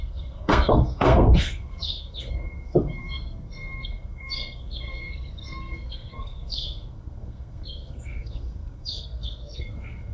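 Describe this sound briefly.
Birds chirping in the background.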